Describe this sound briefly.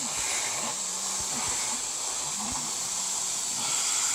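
CNC plasma cutter's torch cutting steel plate: a steady loud hiss of the arc and its air stream, with faint rising and falling whines from the machine's motion underneath.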